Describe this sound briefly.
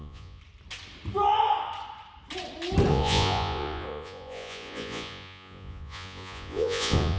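Kendo practice.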